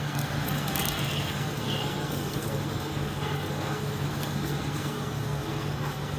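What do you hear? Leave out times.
Plastic wrapping crinkling and rustling as a new copper bush is unwrapped by hand.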